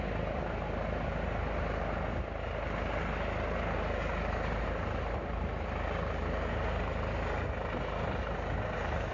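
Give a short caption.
Helicopter flying in close over a ship's deck.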